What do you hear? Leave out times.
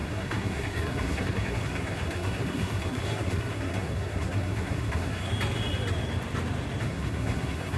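Busy street ambience: a steady low rumble of traffic and idling engines, with faint background voices and a couple of short high beeps.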